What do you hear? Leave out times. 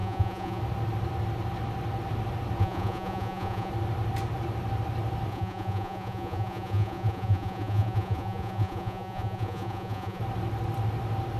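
Steady low background hum with a faint constant whine above it and a few faint ticks.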